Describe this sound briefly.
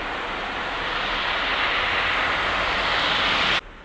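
Road traffic.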